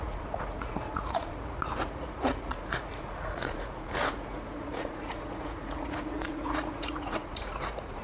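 Close-up biting and chewing of raw cucumber slices: irregular crisp crunches and wet mouth clicks, over a faint steady hum.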